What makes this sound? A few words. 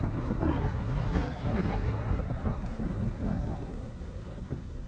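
wind noise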